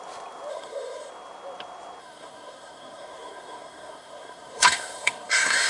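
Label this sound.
air rifle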